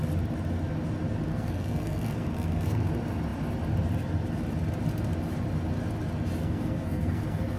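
Steady low machine-like hum, with faint light clicks and rustles from a bamboo mat being pressed and rolled around a kimbap roll.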